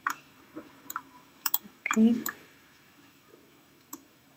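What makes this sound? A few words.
computer mouse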